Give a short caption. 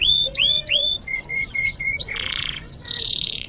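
Domestic canary singing.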